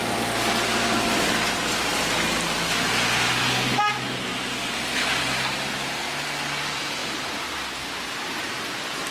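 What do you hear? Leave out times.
Heavy rain falling steadily on flooded ground.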